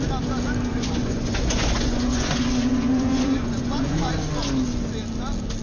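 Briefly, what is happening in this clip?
Rally car engine revving hard through the gears on a gravel stage, heard from inside the cabin. The pitch climbs and drops back at each gear change, over a constant rumble of tyres on gravel and sharp clicks of stones striking the car.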